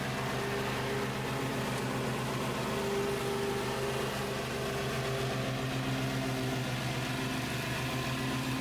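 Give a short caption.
Gravely zero-turn riding mower's engine running steadily with the blades engaged, mowing grass.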